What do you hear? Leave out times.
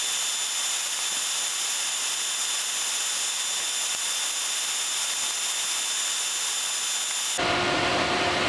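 Jeep Cherokee XJ's electric radiator cooling fan running, heard sped up as a loud, steady high hiss with a thin whistle.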